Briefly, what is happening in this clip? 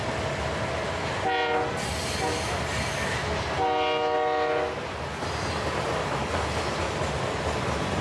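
Loaded freight train led by diesel locomotives rolling past.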